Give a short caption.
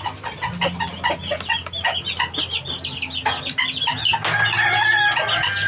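Domestic chickens clucking and calling, a steady stream of short calls following each other closely.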